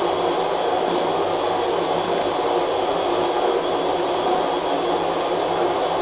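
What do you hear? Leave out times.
A motor running steadily with a droning whine.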